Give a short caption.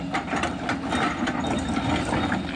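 SHS S50 hydraulic rock breaker mounted on a Kobelco excavator, hammering its chisel into hard stone in a rapid stream of blows.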